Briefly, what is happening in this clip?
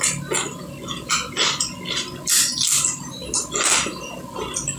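Close-up chewing of rice and curry, with mouth smacks and clicks at irregular intervals.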